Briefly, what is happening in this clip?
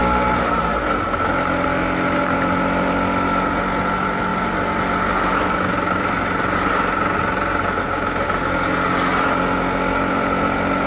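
Vespa PX 150's two-stroke single-cylinder engine heard from the handlebars.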